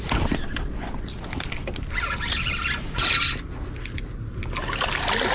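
Spinning reel being cranked, with many small clicks, and water splashing as a hooked bass is brought to the side of the boat.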